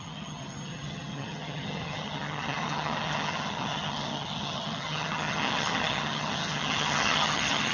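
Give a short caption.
Boeing 737-800's CFM56-7B turbofan engines on landing approach, growing steadily louder as the airliner comes in low.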